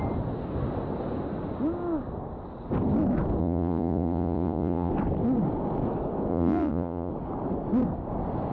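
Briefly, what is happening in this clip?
Rushing whitewater and wind on a surfboard-mounted action camera as the board rides through breaking foam.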